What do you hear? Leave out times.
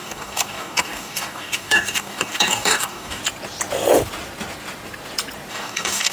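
Close-up eating sounds of balut (boiled fertilized duck egg) with fresh herbs: a metal spoon clinking against a ceramic bowl.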